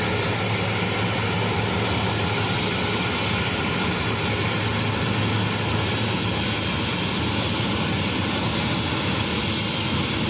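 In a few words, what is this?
jet engine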